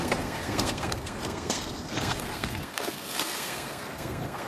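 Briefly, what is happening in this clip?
Wind on the microphone with irregular knocks and clatter, like footsteps on planks laid over steel rebar.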